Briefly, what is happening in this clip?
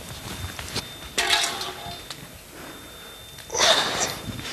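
A quiet pause on a stage.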